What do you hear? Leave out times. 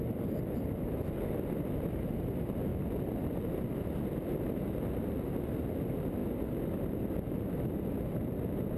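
Wind rushing over the microphone of a camera carried on a paraglider in flight: a loud, even low rumble with no breaks.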